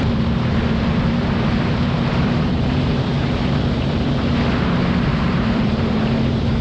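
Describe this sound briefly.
Bass boat outboard engines running at high speed, about 60 mph, over a heavy rush of wind and water.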